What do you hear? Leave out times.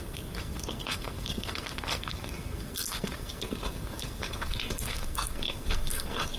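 Close-miked chewing of cheese-sauce-covered fries with browned onions: irregular short sharp mouth clicks and smacks throughout.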